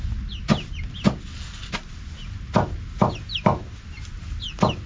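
About seven sharp chopping knocks at uneven intervals, with short high clucks and chirps of chickens between them.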